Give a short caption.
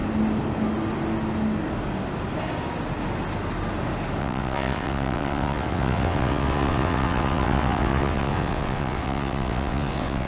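Hino Selega diesel coaches in street traffic.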